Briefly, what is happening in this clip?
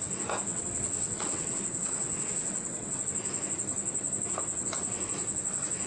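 Hand mixing grated boiled potato and breadcrumbs in a bowl: scattered clicks and taps of hand and bangle against the bowl.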